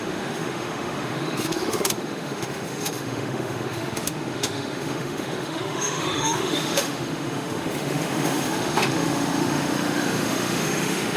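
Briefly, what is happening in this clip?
Steady street traffic rumble from passing vehicles, with a few light clicks and clinks of metal tongs and a knife at a food cart.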